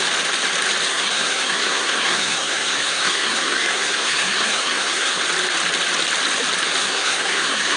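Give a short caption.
Small creek waterfall: thin streams of water pouring over rocks and splashing steadily into a shallow pool.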